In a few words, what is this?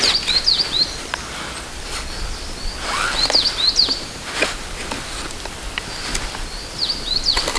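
knife carving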